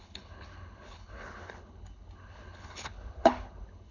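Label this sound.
foil wrapper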